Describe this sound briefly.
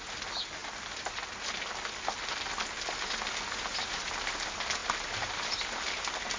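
Steady rain pattering on a garden pond and its stones, with many small drop ticks, and the light splashing of house sparrows bathing in the shallows. A few short high chirps sound now and then.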